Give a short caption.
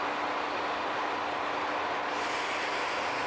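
Train noise in the diesel railcar as it rolls slowly into the station.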